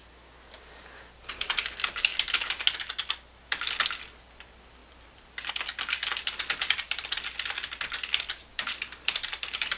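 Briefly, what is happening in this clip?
Typing on a computer keyboard: two runs of rapid keystrokes.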